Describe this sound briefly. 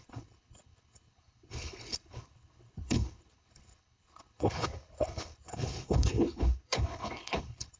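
Irregular knocks, clicks and rubbing from handling against hard plastic.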